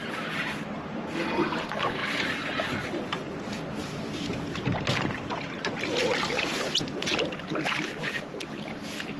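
Open-air ambience aboard a small fishing boat: a steady wash of wind and water against the hull, with scattered light clicks and knocks through the second half.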